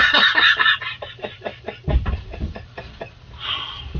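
A man's hearty laughter: loud, quick pulses at first that thin out and fade over the first couple of seconds, with a few dull thumps about two seconds in and soft breathy laughs near the end.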